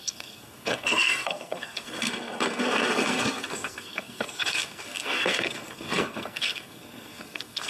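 Irregular knocks, clicks and scraping as a walk-behind lawn mower is handled and tipped onto its side to drain off excess engine oil, loudest through the middle.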